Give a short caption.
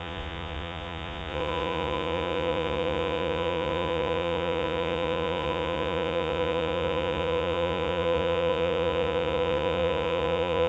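Steady electrical hum made of several held tones over an even hiss.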